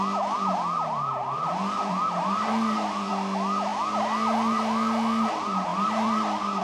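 A vehicle siren in a fast yelp, rising and falling about three times a second, over a low engine drone that dips in pitch twice.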